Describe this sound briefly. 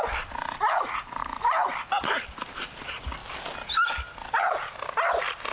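Dog barking over and over in short, irregular calls, agitated at a bite pillow hung out of its reach.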